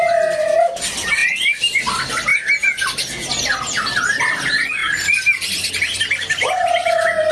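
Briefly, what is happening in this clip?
Many caged songbirds calling and singing at once: a dense tangle of chirps, whistles and trills.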